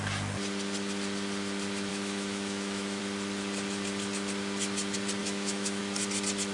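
Soft brushing: paintbrush bristles sweeping dust off an old loudspeaker's paper cone and metal frame in short, faint strokes that come quicker near the end, over a steady low hum.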